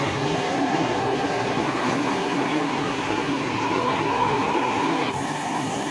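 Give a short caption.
Chennai Metro electric train pulling into the station, its motor whine falling in pitch again and again as it slows, over a steady low hum.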